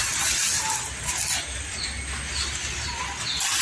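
Spoonfuls of ground charcoal being tipped into a cut plastic bottle of water: short scraping, rustling bursts, the first one sudden and three or four in all.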